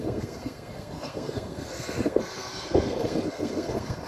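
Trail motorcycle engines revving as the bikes climb a dirt trail, heard from a distance with wind on the microphone; one engine note rises a little past the middle.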